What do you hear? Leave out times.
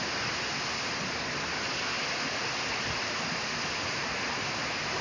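Heavy rain pouring down in a strong wind, a dense, steady rushing hiss that holds even with no letup.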